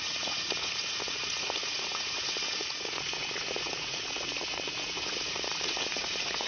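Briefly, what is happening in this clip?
Thin stream of water from a miniature model water pump pouring steadily into a small basin, an even trickling splash.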